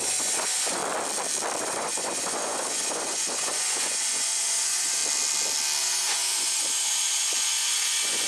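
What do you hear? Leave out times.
Electric jigsaw cutting through 5 mm steel plate, a steady high rasping cut.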